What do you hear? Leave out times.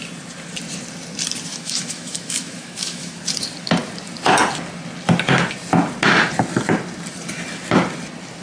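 Gloved hands working soft bread dough around sausages, with faint squishes and light taps.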